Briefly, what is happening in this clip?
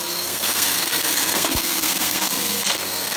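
Bissell upright vacuum cleaner running steadily with a constant motor whine, crackling and clicking sharply many times as crunchy debris is sucked up off the carpet.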